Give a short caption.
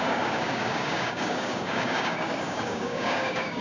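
Loaded freight flat wagons rolling past close by: a steady rumble and clatter of steel wheels on rail, broken by frequent clicks over the rail joints.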